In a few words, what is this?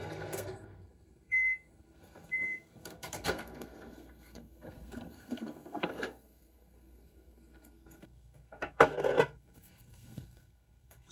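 microwave oven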